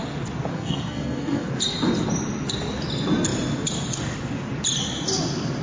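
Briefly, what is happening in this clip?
Basketball game on a wooden gym floor: many short, high sneaker squeaks scattered throughout, a ball bouncing, and players' voices, all echoing in the large hall.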